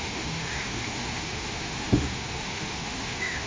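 Splash-pad fountain jets spraying and splattering onto wet pavement: a steady hiss of falling water, with a single low thump about two seconds in.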